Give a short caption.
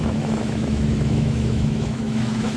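Jet ski engine running at a steady pitch over a hiss of rushing water and wind.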